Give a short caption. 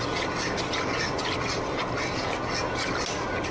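A metal fork whisking a thick butter, flour and milk white sauce in a skillet, scraping and tapping against the pan in a steady rasping stir.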